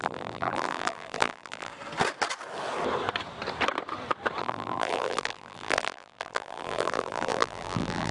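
Skateboard wheels rolling on a concrete bowl, broken by many sharp clacks and slaps as the board strikes the coping and lands.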